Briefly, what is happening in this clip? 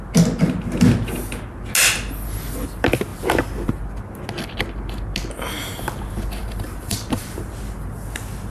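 Handling noises while a laptop charger is being plugged in.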